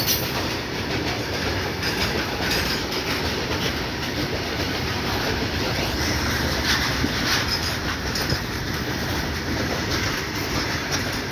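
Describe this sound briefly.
A freight train's wagons rolling past at close range: a steady, loud rumble of steel wheels on rail, broken by irregular clacks from the wheels.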